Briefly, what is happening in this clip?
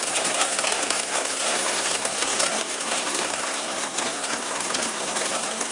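Tractor-drawn reaper-binder working steadily through standing corn: a continuous mechanical clatter of the cutter knife, reel and conveying gear with the rustle of cut stalks, and the tractor running underneath.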